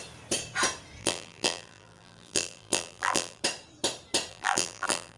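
A dog barking over and over in a fast run, about three barks a second, with a short break near the middle.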